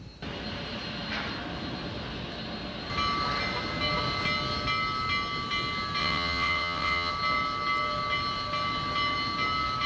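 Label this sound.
steam whistle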